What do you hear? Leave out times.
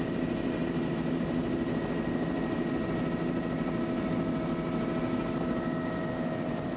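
Bell 206 JetRanger helicopter's turbine engine and rotors running in flight, heard from inside the cabin with the doors off.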